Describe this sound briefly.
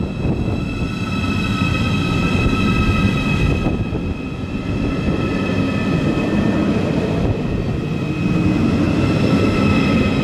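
A Deutsche Bahn ICE train rolls slowly past, its wheels rumbling steadily on the track.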